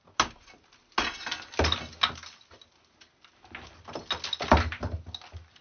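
Stone and old mortar being broken out of a thick rubble-stone wall with hand tools: irregular knocks and clinks of metal on stone, with bits of rock breaking loose. The knocks come in two main runs, one starting just over half a second in and one about three and a half seconds in.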